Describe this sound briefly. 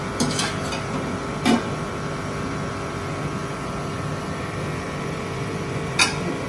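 Steel slotted spoon knocking and scraping against a steel cooking pan and a glass serving bowl as curry is scooped out.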